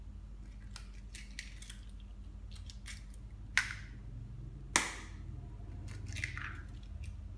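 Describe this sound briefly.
Chicken eggs being cracked open one after another: about a dozen sharp taps and cracks of eggshell at irregular intervals.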